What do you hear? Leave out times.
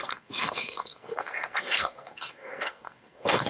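Stainless steel digging spade cutting into turf and soil, a run of irregular crunches as the ground is dug out over a buried target.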